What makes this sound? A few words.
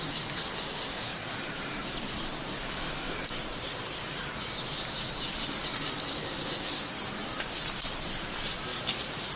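insects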